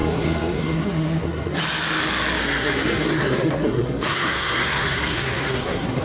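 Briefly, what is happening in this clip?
Makita 4328 jigsaw running with its blade reciprocating, switched on and off in several runs.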